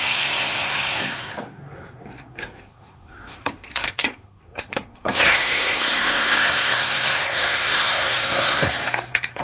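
Power drill-driver with a Torx T15 bit backing screws out of a dishwasher's lower front panel: the motor runs for about two seconds, stops, then runs again for about three and a half seconds and winds down. Small clicks and knocks of the screws and tool being handled come in the gaps between runs.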